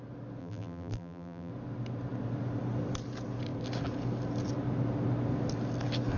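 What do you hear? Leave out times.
Light clicks and scraping of a utensil levelling maple sugar in a small metal measuring cup, over a steady low hum that grows gradually louder.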